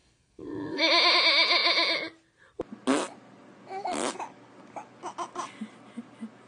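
Two long sheep-like bleats with a wavering pitch, the second starting about a second after the first ends. After that, a baby laughs and giggles in short, quieter bursts.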